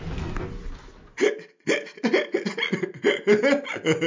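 Low background noise of a busy exhibition hall, then, about a second in, an edited-in run of short, choppy bursts of laughter that sound thin.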